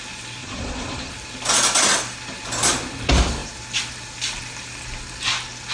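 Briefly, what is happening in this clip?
Sauerkraut and corned beef sizzling quietly in a skillet on a gas burner, heating through.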